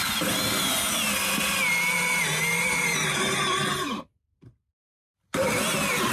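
Cordless drill driving a 3-inch hole saw through a plastic sump basin lid. It runs for about four and a half seconds, stops, then runs again for about two seconds near the end, its motor pitch wavering as the saw cuts.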